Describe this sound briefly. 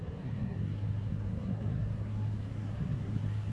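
A steady low engine rumble, with some wind noise on the microphone.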